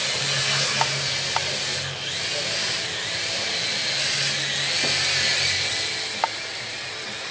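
FPV freestyle quadcopter's propellers whining, the pitch rising and falling as the pilot works the throttle and the drone swoops past, fading twice as it flies farther off.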